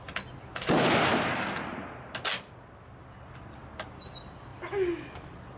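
A single shot from a Karabiner 98k bolt-action rifle in 7.92×57mm Mauser about half a second in, with a long echoing tail, followed about a second and a half later by a second, shorter sharp crack. Birds chirp faintly throughout.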